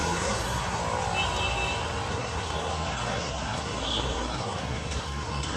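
Steady rumble of road traffic, with a few light clicks near the end.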